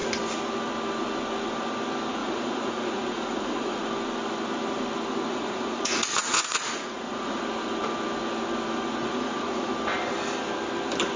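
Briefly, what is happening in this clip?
MIG welder putting spot welds into a steel repair panel.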